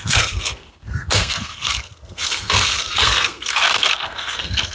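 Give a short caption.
Dry coconut palm fronds crackling and rustling in irregular bursts, with short pauses between, as they are handled and dragged.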